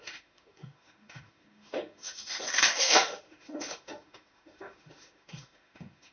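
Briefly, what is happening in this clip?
Hockey card packs being opened and handled on a glass counter.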